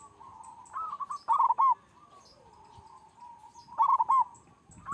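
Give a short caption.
Zebra dove (perkutut) singing.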